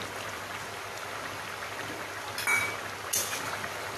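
Two sharp metal clinks, about two and a half and three and a half seconds in, the first with a brief ringing, as a metal spoon or bowl knocks against the aluminium wok. Under them is a steady faint hiss.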